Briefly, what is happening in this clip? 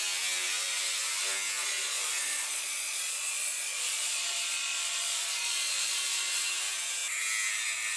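Cordless Milwaukee angle grinder with a thin cut-off disc running and cutting into the rusted steel of a 1965 VW Beetle's front axle beam: a steady motor whine over the high hiss of the disc on metal.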